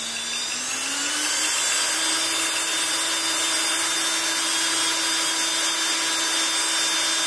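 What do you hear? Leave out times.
Small brushed DC motor running from a bench power supply.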